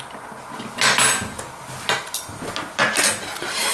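A plate and cutlery being handled on a kitchen worktop: a few sharp clinks and knocks, in pairs about one and three seconds in, with one between.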